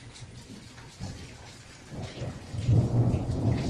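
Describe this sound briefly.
Steady rain pattering.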